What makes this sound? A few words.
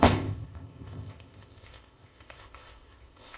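handling noise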